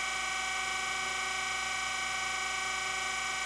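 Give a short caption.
Surface grinder with its wheel spinning while motorized electric centers turn a hardened drill bushing on a tapered mandrel: a steady machine whine made of several even tones, with the wheel not yet touching the work.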